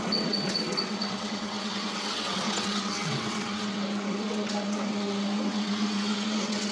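Steady low electric hum with a quick string of about five faint high beeps near the start, over background chatter.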